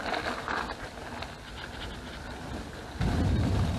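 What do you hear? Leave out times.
Mountain bike riding on a rough gravel and dirt road: a steady rumble of tyres on the surface, with scattered clicks and rattles from the bike over bumps and wind on the microphone.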